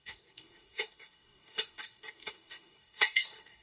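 X-Acto knife trimming cured epoxy drips from the rim of a metal tumbler: a run of sharp clicks at uneven intervals as the blade works around the edge. The loudest click comes a little past three seconds in, with a short metallic ring.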